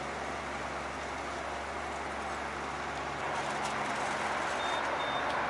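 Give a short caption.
Kubota tractor's diesel engine running steadily under load while its rotary disc tiller turns the soil.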